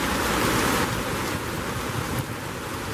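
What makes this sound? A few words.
rain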